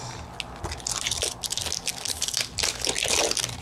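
Hockey card pack wrappers crinkling and tearing as packs are handled and opened, with irregular sharp crackles starting about a second in.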